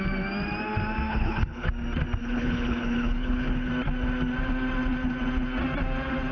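Brushless electric motor of a 2Fast2Fun Bullet RC speedboat on a 3S LiPo pack with a 60A ESC, whining at high throttle. Its pitch climbs slightly at first, dips briefly about one and a half seconds in, then holds steady over the hiss of spray off the hull.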